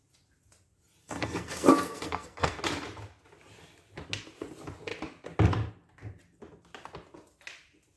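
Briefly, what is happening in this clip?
Kitten meowing for food.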